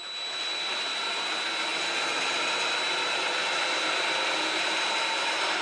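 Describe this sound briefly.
DeWalt cordless drill spinning a lawnmower blade on a balancing rig's shaft, run up for a vibration reading.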